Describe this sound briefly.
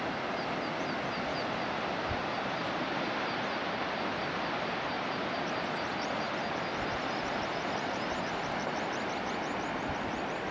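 Open-air mountain ambience: a steady rushing hiss.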